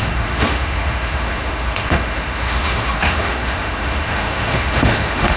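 Small dog's paws and claws tapping and scratching on a smooth plastic mat as it plays: about six sharp clicks spread out over a low steady hum.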